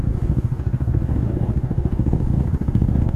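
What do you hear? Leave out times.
Motorcycle engine running steadily, its rapid even firing pulses carrying through with no change in speed.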